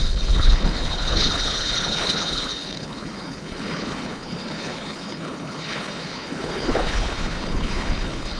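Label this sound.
wind and water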